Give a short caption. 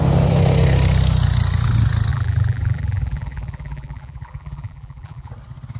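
A Honda Rancher 420 ATV's single-cylinder engine running, growing slowly louder as it comes close.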